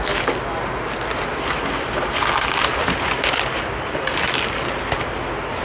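A plastic wrapping bag crinkling and rustling as it is pulled open by hand, in irregular rustles that are loudest about halfway through.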